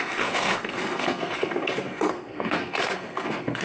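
Irregular clicks, taps and scraping of hands and a tool working at zip ties inside a cardboard box, with cardboard and packaging rustling.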